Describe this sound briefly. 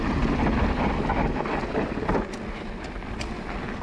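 Mountain bike descending a dirt and rock singletrack at speed: knobby tyres rolling over the ground and the bike rattling over bumps.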